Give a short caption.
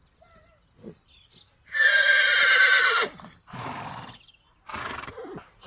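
Horse whinnying, the built-in horse sound of a 3D animal model.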